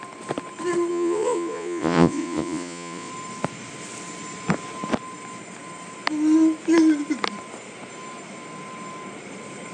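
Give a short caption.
Automatic tunnel car wash running behind a viewing window: a steady spray and machinery noise.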